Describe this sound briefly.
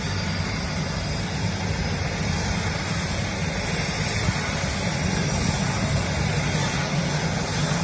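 Bell 430 helicopter's twin turboshaft engines spooling up during start, a whine rising slowly and steadily in pitch over a low rumble as the main rotor turns at low speed.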